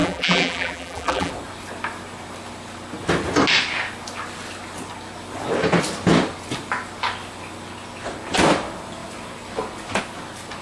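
A series of irregular sharp knocks and clacks from kitchen items being handled and set down on a stone counter.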